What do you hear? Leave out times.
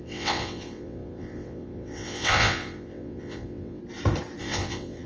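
Small C-24 RC crawler truck driving in short runs on a countertop.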